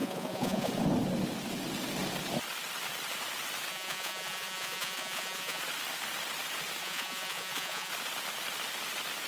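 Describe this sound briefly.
Heavy rain falling steadily.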